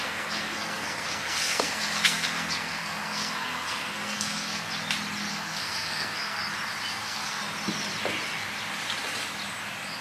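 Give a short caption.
Birds chirping and insects trilling, with a faint low steady hum and a few faint clicks.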